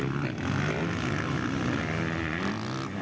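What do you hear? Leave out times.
Several motocross dirt bikes racing on a dirt track, their engines revving up and down through the gears.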